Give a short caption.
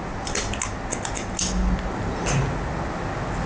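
Barber's hair-cutting scissors snipping wet hair held between the fingers.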